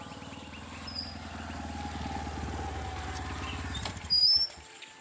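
Small single-cylinder commuter motorcycle riding up at low speed, its engine running louder as it approaches. About three and a half seconds in it stops with a brief high squeal, and the engine cuts off.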